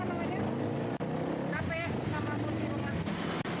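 Steady low engine hum of motor traffic running under the whole stretch, with short bits of a woman's speech over it.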